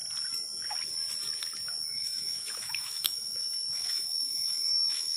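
Night-time insect chorus, a steady high-pitched trill, with scattered short animal calls over it and one sharp click about three seconds in.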